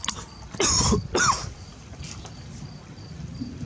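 A person coughing twice in quick succession, about a second in.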